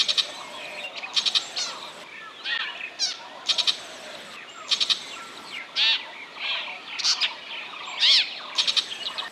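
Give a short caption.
Burmese shrike decoy-call recording: harsh, chattering shrike calls. A more varied, gliding stretch comes first.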